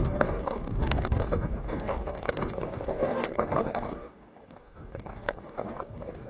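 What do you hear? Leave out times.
A mountain bike descending a rough dirt and gravel trail: tyres crunching and the bike rattling and clattering over the uneven ground, with wind rushing on the microphone.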